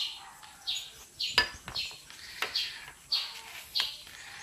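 A small bird chirping over and over in the background, short high chirps about one to two a second, each dropping slightly in pitch. Cloth rustles as a knife blade is wrapped in a microfiber cloth, with a single sharp knock about one and a half seconds in.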